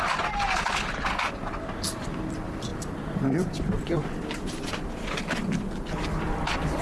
Foreland - a sound walk we took
England, United Kingdom, European Union